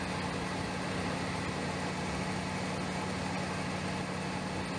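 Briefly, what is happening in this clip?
1981 Ford F700's 6.1-litre gas V8 idling.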